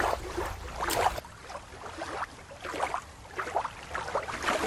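Shallow water washing against rocks at the shoreline. About a second in it gives way abruptly to open-sea water sounds, an irregular splashing wash of waves that swells and fades.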